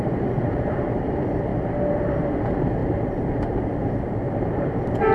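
Steady diesel engine and road rumble inside a truck's cab, then about five seconds in the truck's horn blasts one steady note for over a second as a van pulls out in front.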